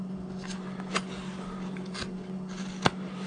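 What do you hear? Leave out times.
Carving knife cutting a small wooden figure by hand: scattered short clicks and soft scraping as the blade makes stop cuts and pares away chips, with a few sharper snaps. A steady low hum runs underneath.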